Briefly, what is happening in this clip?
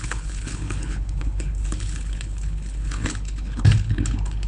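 Crust of a freshly baked sourdough loaf crackling as it is torn apart by hand: a run of small, crisp cracks.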